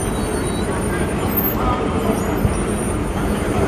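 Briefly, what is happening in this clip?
City street traffic.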